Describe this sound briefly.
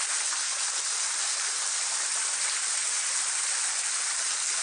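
Small waterfall pouring into a pool.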